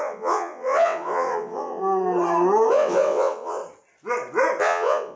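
Siberian husky howling and 'talking' in long wavering calls that rise and fall in pitch, a complaint at the birthday balloons. The calls break off briefly about four seconds in, then come back shorter and choppier.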